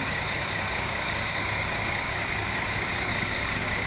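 O-Train diesel railcar standing at the platform with its engine idling, a steady, unchanging hum.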